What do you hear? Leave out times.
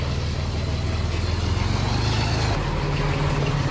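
Komatsu D31 bulldozer's diesel engine running under load as it pushes soil.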